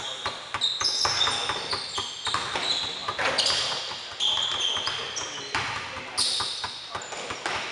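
Basketball game on a hardwood gym floor: sneakers squeal in many short, high chirps as players cut and stop, mixed with sharp knocks of the ball bouncing.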